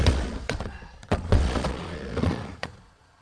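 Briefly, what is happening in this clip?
Skateboard riding a miniramp: wheels rumbling across the ramp surface, broken by sharp clacks and knocks as the tail and trucks hit the deck and coping. Several short runs, with brief quiet breaks between them.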